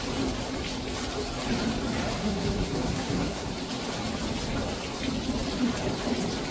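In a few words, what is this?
rain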